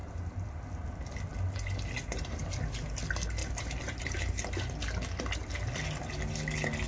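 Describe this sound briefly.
Liquid poured into a pot of soup.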